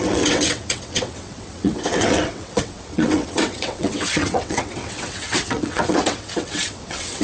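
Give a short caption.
Card stock and paper pieces being handled and laid on a work table: soft rustles and a scatter of light taps and clicks.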